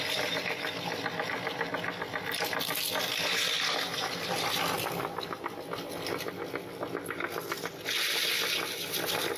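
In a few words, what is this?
meat grinder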